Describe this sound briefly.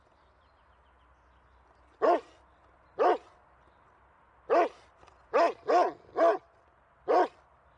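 A dog barking in short, separate barks.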